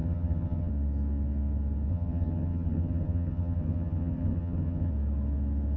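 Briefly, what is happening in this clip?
Airbus A319 cabin noise in the climb after takeoff, heard at a window seat beside the wing: the CFM56-5B turbofan engines run at climb power as a steady, deep drone with a constant hum over it.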